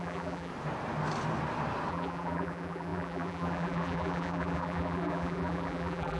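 Steady outdoor background of distant traffic: a low, even rumble and hiss that swells a little near the end.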